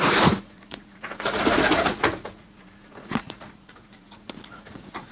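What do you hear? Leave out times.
Flock of Silesian Shield pigeons: a faint low cooing under three bursts of wing flapping.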